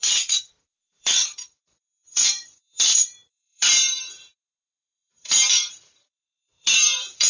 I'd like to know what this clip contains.
The sound of swords clashing
Action, Air, Battle, Sword, Weapon